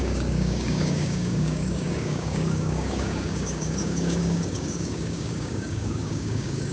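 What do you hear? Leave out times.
A low engine drone that rises and falls.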